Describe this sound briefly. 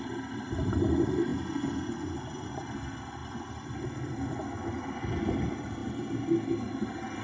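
Scuba regulator heard underwater.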